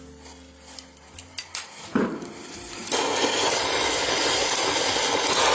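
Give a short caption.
Diwali anar (fire fountain) burning inside a glass beer bottle.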